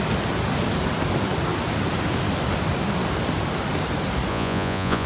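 Steady rush of flowing water, an even hiss with no rhythm. A single sharp click comes near the end.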